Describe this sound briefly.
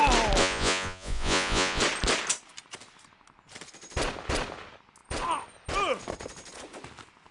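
Automatic submachine-gun fire.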